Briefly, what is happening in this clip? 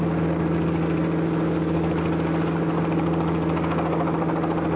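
Robinson R44 helicopter approaching and settling into a low hover to land. The rotor and piston engine make a loud, steady hum with a slow pulsing throb underneath.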